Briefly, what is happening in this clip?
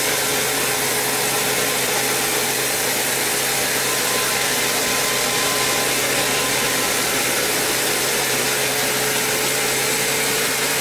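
Sawmill band saw ripping lengthwise through a huge mahogany log.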